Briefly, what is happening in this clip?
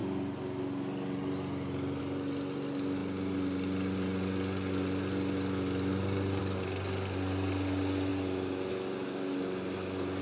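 Walk-behind gasoline lawn mower engine running steadily.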